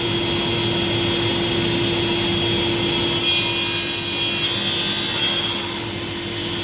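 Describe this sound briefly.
Sliding-table panel saw running steadily and crosscutting MDF boards.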